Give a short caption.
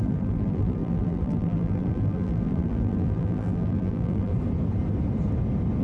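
Cabin noise of an Airbus A319-111 airliner in flight: a steady, loud, deep noise of its jet engines and the air rushing past the fuselage, with a few faint steady whining tones above it.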